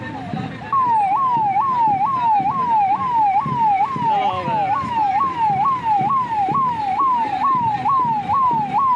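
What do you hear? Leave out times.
Police vehicle sirens.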